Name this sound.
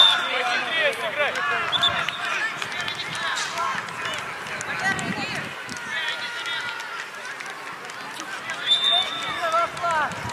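voices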